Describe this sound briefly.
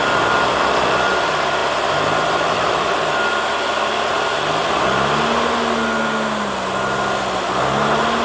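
A reach stacker's diesel engine runs hard and revs up and down while its hydraulics lower a heavy load.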